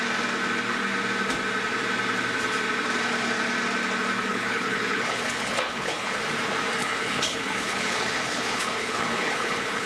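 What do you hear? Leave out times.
Automatic fish cake forming and frying machinery running: a steady mechanical hum with several held whining tones.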